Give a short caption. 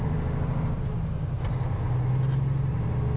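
Semi truck's diesel engine droning steadily inside the cab while cruising on a highway.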